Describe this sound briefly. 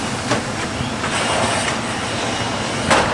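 Steady outdoor background noise with a few sharp knocks and rattles of aluminium-framed glass sliding windows being handled.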